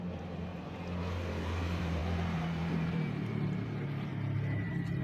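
Low, steady hum of a motor vehicle engine, swelling about a second in and easing off after about three seconds.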